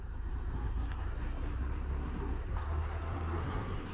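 Touring motorcycle riding along a wet road: engine and road noise with a heavy low rumble. It builds over the first half-second, then holds steady.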